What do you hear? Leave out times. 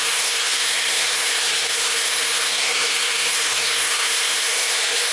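Angle grinder with a sanding disc running steadily and sanding down weathered wood, a loud motor whine over the scrape of abrasive on wood.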